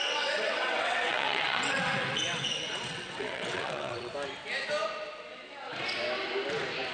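Many young people's voices calling and chattering at once in a large, echoing sports hall, mixed with the thuds of a ball bouncing and running feet on the court floor.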